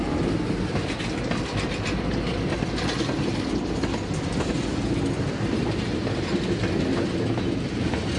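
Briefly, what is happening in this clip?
Freight train of tank cars rolling past close by, with a steady rumble of wheels on rail and repeated clicking as the wheels cross the rail joints.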